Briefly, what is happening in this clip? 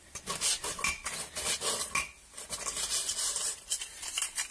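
Hard plastic clicking and clattering of a 3D-printed articulated dragon toy as it is handled and set down on the table, in scattered bursts.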